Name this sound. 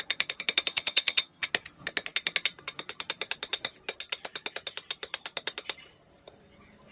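wood carving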